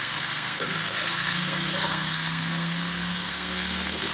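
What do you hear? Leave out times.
Whole selayang (scad) fish frying in chilli paste in a wok, a steady sizzle. The spatula knocks and scrapes sharply against the wok a few times.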